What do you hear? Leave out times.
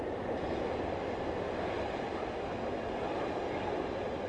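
A train running past, with a steady, continuous noise of wheels rolling on the rails.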